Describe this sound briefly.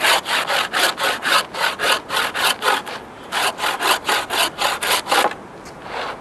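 Bow saw cutting through a log: quick, steady push-pull rasping strokes in three runs broken by short pauses. A single loud sharp crack ends the first run, and a lighter knock comes just before the last.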